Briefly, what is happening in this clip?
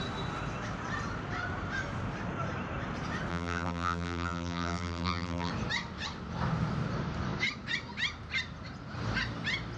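Caged puppies yelping and whining, many short high calls overlapping in quick succession.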